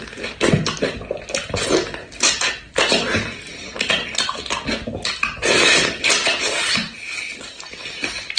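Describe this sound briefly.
Close-miked wet chewing, smacking and sucking as meat is gnawed off a sauced sheep's head bone. The clicks and slurps are irregular.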